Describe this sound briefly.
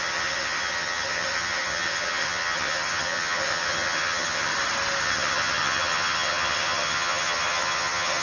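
Voron 0 CoreXY 3D printer running at very high speed, its print head circling continuously over a thin-walled cylinder. Its fans and stepper motors make a steady whirring hiss with one constant whine.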